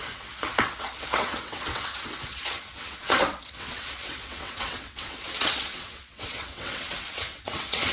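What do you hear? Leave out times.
Bubble wrap crinkling and rustling irregularly as hands pull a wrapped china plate from a cardboard box and unwrap it.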